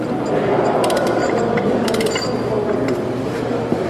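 Torque wrench ratcheting on a truck hub's wheel-bearing adjusting nut, heard as two short runs of clicks about one second and about two seconds in, over steady workshop background noise.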